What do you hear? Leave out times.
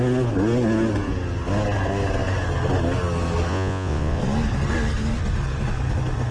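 Two-stroke dirt bike engine revving hard under acceleration, its pitch climbing and dropping again and again as the rider opens the throttle and shifts gears around the track.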